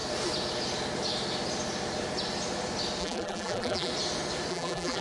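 Steady machine-shop background noise with a low hum, and short high-pitched chirps recurring at uneven spacing about every second.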